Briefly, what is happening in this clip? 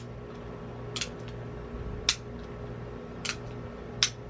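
Beretta 950 Jetfire .25 ACP pistol firing a string of reloaded rounds.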